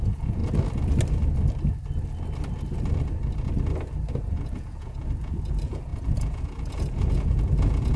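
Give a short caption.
4x4 vehicle driving on a rough dirt trail: a low engine rumble with many knocks and rattles.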